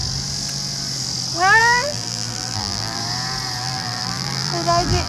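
A young woman's voice gives a short rising exclamation of surprise, 'eeh?', about one and a half seconds in, reacting to a missed putt. A softer wavering vocal sound follows, then she starts speaking near the end. A steady high-pitched insect drone runs underneath.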